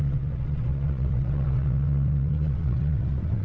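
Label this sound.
car engine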